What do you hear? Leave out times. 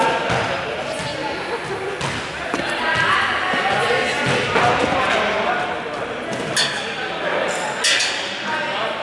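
Balls bouncing and being kicked on a sports hall floor, a scatter of sharp thuds at irregular intervals, over continuous overlapping chatter from a group of people.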